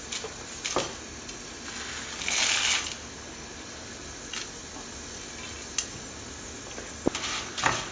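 Whole spices (fennel and cumin seeds, dried red chillies, peppercorns) dropped into a hot, dry non-stick pan over a faint steady hiss, with small ticks and a brief rattling pour about two and a half seconds in. Near the end a wooden spatula starts stirring and scraping them around the pan as they dry-roast.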